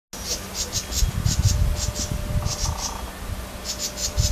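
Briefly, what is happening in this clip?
A house wren scolding: trains of rapid, harsh, dry chatter notes, repeated in bursts, the alarm call of an agitated wren.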